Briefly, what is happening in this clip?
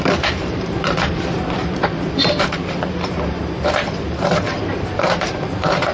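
Kitchen knife chopping an onion on a plastic cutting board.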